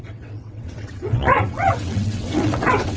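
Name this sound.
dog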